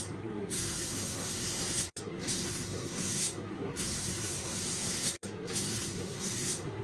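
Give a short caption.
Hobby servo motors in a 3D-printed quadruped robot dog buzzing and whirring as its legs step, heard in a few short clips with abrupt breaks between them.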